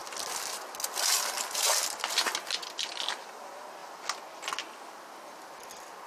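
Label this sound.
rustling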